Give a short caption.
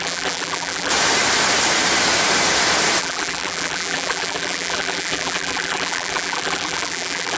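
Heavy rain pouring down in a steady, even hiss: a downpour.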